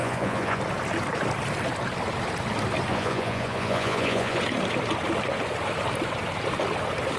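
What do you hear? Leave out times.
Water swishing and lapping along the hull of a small fiberglass boat as it moves through calm water, a steady splashing noise with small scattered ticks.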